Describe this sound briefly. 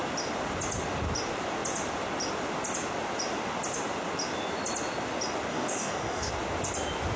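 Forest ambience.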